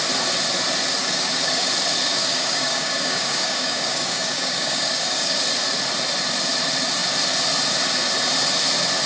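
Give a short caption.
Eurocopter EC135 helicopter's twin turbine engines running steadily on the ground before lift-off: a constant high whine over a dense rushing noise.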